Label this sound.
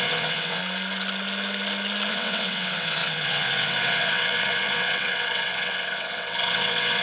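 quad bike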